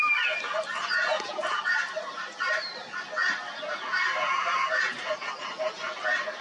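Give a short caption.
Many birds calling at once in a dense chorus of short chattering calls.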